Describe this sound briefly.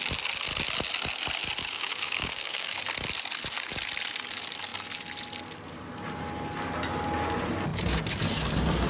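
Twin-shaft shredder running empty with a steady hum and whine.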